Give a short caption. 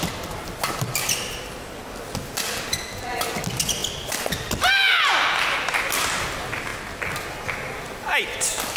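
Badminton rally: irregular sharp racket strikes on the shuttlecock and footfalls and shoe squeaks on the court floor, echoing in a large hall.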